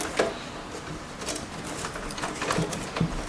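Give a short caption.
Hands rustling and shifting bundles of power cables inside an open PC case, with light, irregular clicks and taps as the cables are pushed into place and tied together.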